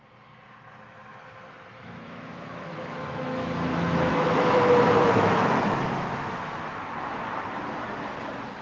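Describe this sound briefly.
A Volvo B-double semi-trailer truck passing at highway speed.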